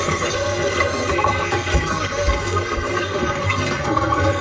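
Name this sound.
sink drain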